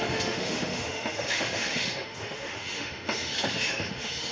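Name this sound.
passenger train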